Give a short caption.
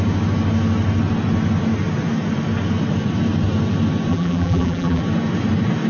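Steady low rumble with a faint hiss, the live ambient sound from the rocket's launch pad, holding even throughout.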